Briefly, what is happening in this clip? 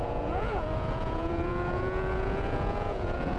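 Yamaha YZF-R6's inline-four engine running hard at riding speed, its pitch climbing and dropping several times as the throttle and gears change, over a steady rush of wind.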